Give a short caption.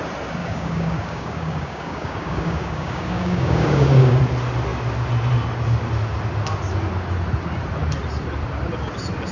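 Steady low hum of an Amtrak Pacific Surfliner train idling at the platform, its diesel engine running.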